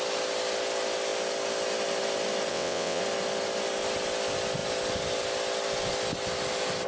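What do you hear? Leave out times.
Electric pressure washer spraying water onto a car bonnet.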